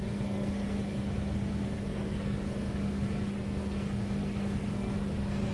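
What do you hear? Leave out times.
Train's diesel engine idling while it warms up.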